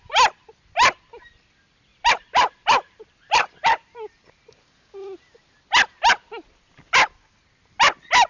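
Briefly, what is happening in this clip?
Sealyham terrier puppy barking at a cage holding fox scent and rabbit skin, in quick runs of short, high-pitched barks, two to six at a time, with a couple of brief whines between runs.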